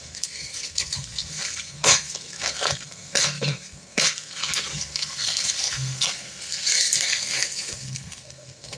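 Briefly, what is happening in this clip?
Dry sticks and twigs being snapped and handled while gathering firewood.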